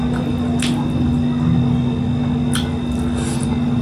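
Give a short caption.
Close-up eating sounds of fish curry and rice eaten by hand: wet chewing and mouth noises with a few scattered sharp clicks, over a steady low hum.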